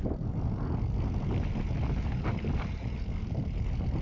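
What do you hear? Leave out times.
Wind buffeting the camera microphone over the tyre noise and rattle of a Specialized Fuse hardtail mountain bike riding down a dirt singletrack, with frequent short knocks and clatters as it rolls over bumps.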